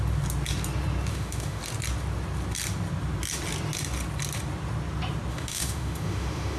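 Handheld flat metal grater shredding cheese: short, irregular scraping strokes with light metal ticks, over a low steady hum.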